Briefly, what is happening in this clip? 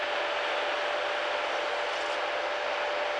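Timberjack 618 tracked feller buncher running steadily, a dense, even machine noise with one constant whine through it.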